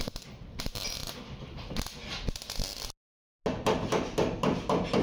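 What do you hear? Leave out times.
A short spell of stick-welding crackle.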